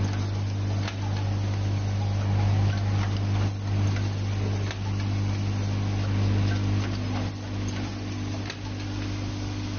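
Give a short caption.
Automatic wire cutting, stripping and crimping machine running: a steady machine hum under a hiss of compressed air, with frequent sharp clicks from its pneumatic actuators and crimping strokes.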